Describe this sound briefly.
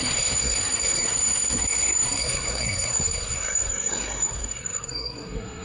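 JR Hokkaido 731 series electric train pulling out of the platform, its wheels rumbling on the rails under a high thin whine.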